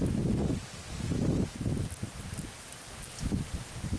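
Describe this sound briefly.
A nylon fishing net rustling and dragging on mud as it is handled by hand, over an uneven low rumble that swells and fades throughout.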